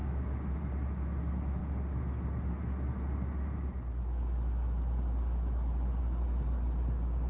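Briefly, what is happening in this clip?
Steady cabin noise of an Embraer E190 jet airliner in cruise: engine and airflow drone with a strong low hum.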